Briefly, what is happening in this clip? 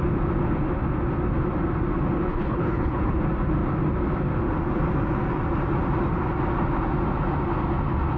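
Steady road noise of a car driving at highway speed, heard from inside the cabin: an even rush of tyre and engine noise that keeps up without a break.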